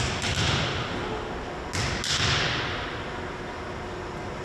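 A volleyball bounced on a hardwood gym floor, making a few sharp thuds in the first half second and two more about two seconds in, each with a short echo in the hall.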